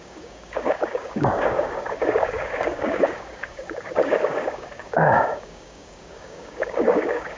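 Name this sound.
fish splashing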